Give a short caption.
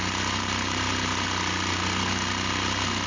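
Homemade Lego vacuum engine running with its big flywheel: a steady mechanical drone with a rattling clatter, under a thin high whine.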